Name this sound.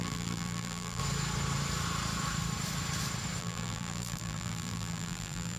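vehicle engine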